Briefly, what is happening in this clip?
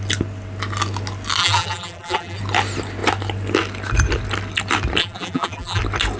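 Close-miked biting and chewing of crunchy pan-fried vegetable dumplings: the crisp fried skins crackle in quick sharp crunches.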